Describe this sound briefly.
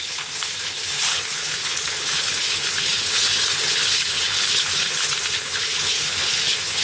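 Shredded cabbage and carrot stir-frying in a wok, a steady sizzle, with the metal ladle stirring and a few sharp clicks of metal on the pan.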